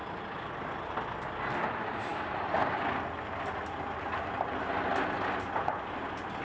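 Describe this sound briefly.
DAF XF tractor unit's six-cylinder diesel engine pulling away with a loaded curtainsider semi-trailer.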